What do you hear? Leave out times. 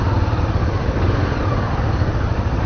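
Honda CB300 motorcycle's single-cylinder engine running steadily at low revs, a low even rumble, amid slow-moving car traffic.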